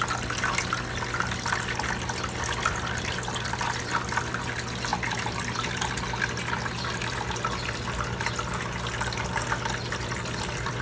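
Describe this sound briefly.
Small rock waterfall in a terrarium trickling and splashing steadily, over a low steady hum.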